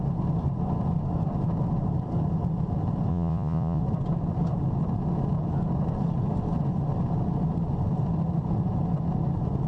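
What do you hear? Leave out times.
Steady in-flight cabin noise of a Boeing 777-300ER, heard at a window seat during descent. It is a low, even hum and rush from the GE90 turbofans and the airflow past the fuselage.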